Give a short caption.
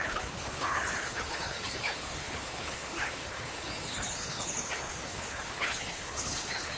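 Small songbirds singing, short high chirps and trills repeated all through, over a steady outdoor hiss.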